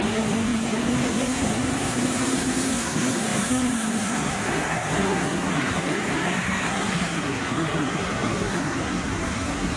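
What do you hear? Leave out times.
City transit buses running and pulling out, with a steady wash of engine and road noise.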